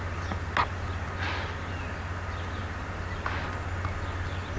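Outdoor background with a steady low hum and a few faint short chirps, broken by a single sharp click just under a second in.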